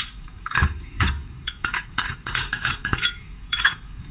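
A metal spoon clinking and scraping against a porcelain bowl while cottage cheese is scraped out of it: a dozen or so light, ringing taps, irregular and quickest around the middle.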